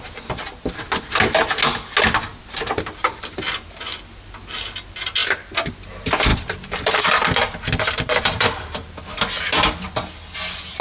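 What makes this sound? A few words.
handling noise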